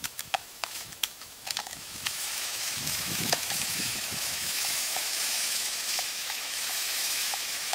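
Woven plastic builder's bag being dragged along a tarmac lane behind a walking horse, faint: sharp crackles and clicks at first, then a steady scraping hiss from about two and a half seconds in, with light regular hoof ticks.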